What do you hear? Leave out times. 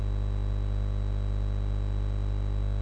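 Loud, steady electrical mains hum with a stack of overtones and a faint high whine, unchanging throughout.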